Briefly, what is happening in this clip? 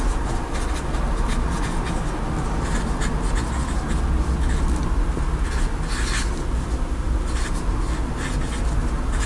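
Pen writing on a sheet of paper: faint, irregular scratching strokes.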